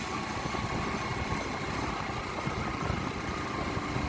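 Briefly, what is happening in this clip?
Motorcycle engine running steadily while riding, heard from the rider's seat under a steady rush of wind and road noise.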